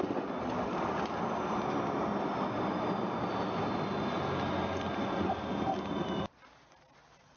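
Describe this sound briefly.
Jet airliner landing, heard from inside the cabin.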